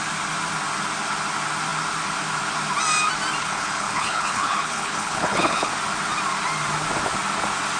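Steady background hum with a few short, high bird calls scattered through it, and one brief louder sound about five and a half seconds in.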